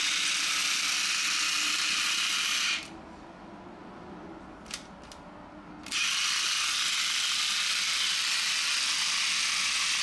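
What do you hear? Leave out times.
Battery-powered toy bulldozer's small electric motor and plastic gears whirring as it drives along on its tracks.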